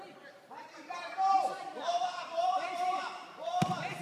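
Several voices shouting across a large hall, with drawn-out calls that the recogniser could not make out as words. A single sharp clap or slap sounds near the end.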